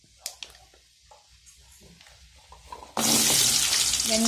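Chopped shallots tipped into hot oil in a kadai, setting off a sudden loud sizzle of frying about three seconds in that then holds steady. Before it, only a few faint clicks.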